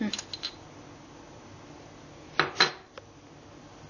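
Metal teaspoon clinking against a small ceramic cup and a glass bowl as balsamic vinegar is spooned into the dressing: a few light clicks about half a second in, then two louder clinks a little before three seconds in.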